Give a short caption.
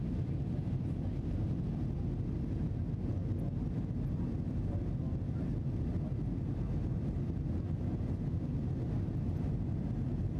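Steady cabin noise inside an Airbus A319-111 climbing after takeoff: its CFM56-5B turbofan engines and the airflow around the fuselage give an even low rumble with a fainter hiss above it.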